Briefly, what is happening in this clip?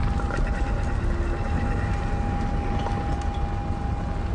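A low, steady rumble of a large fire burning, with a thin, steady high ringing tone held above it.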